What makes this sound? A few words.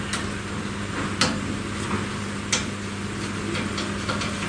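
screwdriver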